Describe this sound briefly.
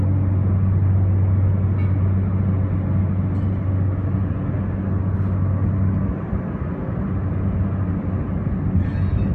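Steady low machine hum over a broad rush of outdoor background noise.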